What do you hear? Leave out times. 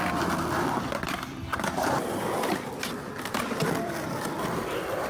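Skateboard wheels rolling over concrete and asphalt, with many sharp clacks of the board being popped and landing on tricks.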